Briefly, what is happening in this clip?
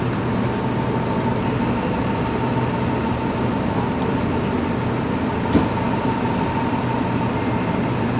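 Steady hum of idling fire apparatus engines.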